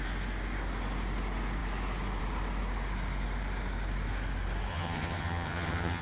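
Heavy diesel truck engine idling: a steady, even low rumble.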